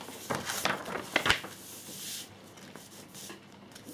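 Paper rustling and tapping as a glossy instruction magazine is moved, opened and pressed flat on a cutting mat: a few quick rustles and taps in the first second and a half, then a softer, longer rustle.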